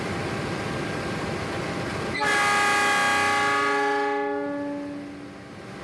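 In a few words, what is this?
locomotive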